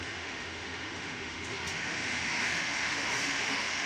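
Running noise inside a moving passenger train: a steady rushing rumble of wheels on rail that grows louder about two seconds in, as the connecting doors between carriages are passed.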